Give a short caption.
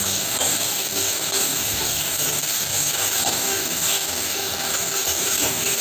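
Chopped onions and mushrooms sizzling in hot oil in a metal kadai, stirred with a metal spatula that scrapes and clicks against the pan at irregular moments.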